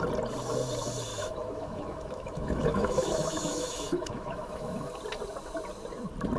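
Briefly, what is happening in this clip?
Scuba diver breathing through a demand regulator underwater.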